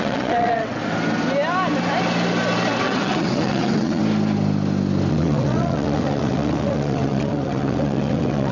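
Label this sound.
car engine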